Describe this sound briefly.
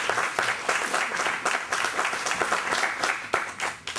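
Audience applause.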